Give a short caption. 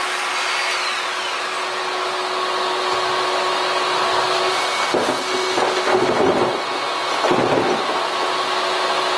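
A vacuum dust extractor runs steadily while power drilling cuts into a wall: a core drill bores a large round hole for a ventilation duct, with the dust drawn off through the vacuum hose.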